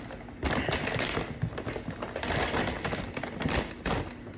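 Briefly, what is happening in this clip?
Takeout food packaging being handled.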